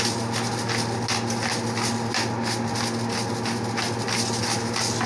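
Hand-twisted pepper mill grinding black pepper, a steady run of short gritty crunches about three a second, over a faint steady hum.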